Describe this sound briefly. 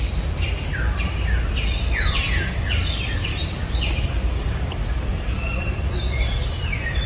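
Birds calling: many short chirps sweeping sharply down in pitch, overlapping and repeated, over a steady low rumble.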